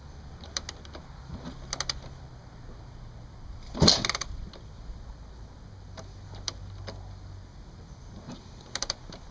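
Kick-starting a 1983 Honda CR250 two-stroke motocross bike: a series of clanks and rattles from the kick lever and bike as it is kicked over repeatedly without the engine catching, the loudest about four seconds in.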